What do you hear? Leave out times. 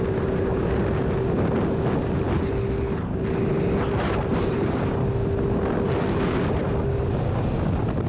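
Kymco Agility 50 scooter with a freshly fitted 72cc big-bore kit being run in, its engine holding a steady high-pitched drone while riding, under heavy wind noise on the microphone.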